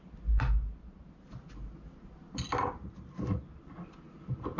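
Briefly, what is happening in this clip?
Small metal clicks and taps of a wire whip finish tool being worked around the hook of a fly in a fly-tying vise.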